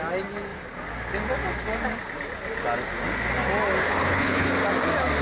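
An ambulance van drives close past: its engine hum and the hiss of its tyres on the wet road build from about half a second in and are loudest near the end.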